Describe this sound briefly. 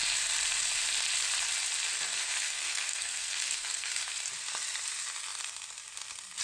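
Entrecote steaks sizzling in hot oil in a pan, starting abruptly as the meat goes in, with a wooden spatula stirring and turning them.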